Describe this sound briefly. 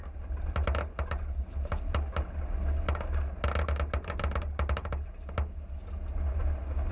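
Car driving over a rutted dirt track, picked up by a camera mounted on the vehicle: a steady low rumble with frequent sharp knocks and rattles as it jolts over the bumps.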